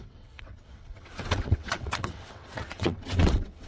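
A series of knocks and thumps from a door, footsteps and the phone being handled, coming in two clusters about one and a half and three and a half seconds in.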